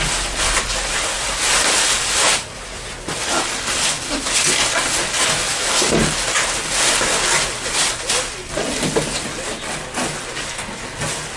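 Scattered handling noises of a boxed item being unpacked: rustling of packaging with clicks and knocks, and one sharp, louder knock about six seconds in.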